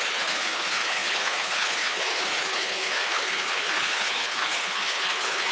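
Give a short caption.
Several motorcycle engines running and being revved.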